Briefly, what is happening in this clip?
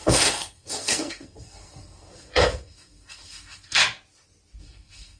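Several separate knocks and clatters of kitchen things being handled and set down, among them a kitchen knife laid on a wooden cutting board.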